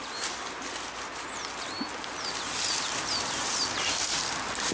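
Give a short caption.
Hand drill with a spoon-shaped bit being twisted into a dead log.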